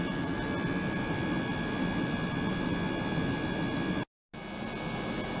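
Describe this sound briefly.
Ultrasonic water tank and its small circulating pump running.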